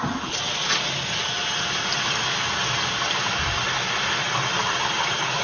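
Water rushing out of a water heater's temperature and pressure relief valve, down its discharge pipe into a plastic bucket, with the valve's lever held open for a test release. It starts abruptly as the valve opens and then runs steadily.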